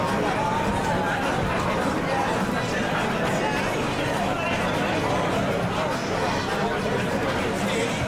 Itzehoe, Deutschland - Christmas Market 2016 Itzehoe, Germany
Christmas Market 2016 Itzehoe, Germany, Zoom H6 recorder, xy capsule